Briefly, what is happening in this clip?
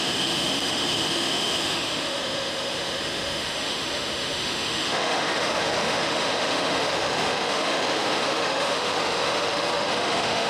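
Electric motors and snowblower auger of a 3D-printed radio-controlled tracked snow machine whining as it drives through snow and blows it out of the chute.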